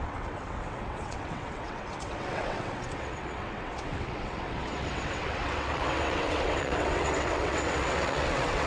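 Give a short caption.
InterCity 225 train with a Class 91 electric locomotive running through a station at speed without stopping.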